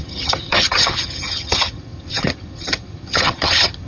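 Tarot deck being shuffled by hand: faint, irregular flicks and rustles of cards.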